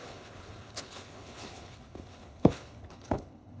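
Black plastic bag rustling and crinkling as it is pulled off a patio pillow, with two sharp knocks about half a second apart near the end.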